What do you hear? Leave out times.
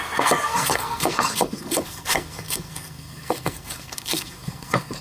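Cleavers and knives chopping on wooden chopping boards, an uneven run of sharp knocks as tomatoes and garlic are cut.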